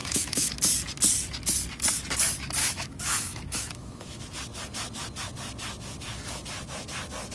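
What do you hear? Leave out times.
Microfiber towel rubbed hard back and forth over a car's plastic door panel, wet with all-purpose cleaner, to scrub off old grime.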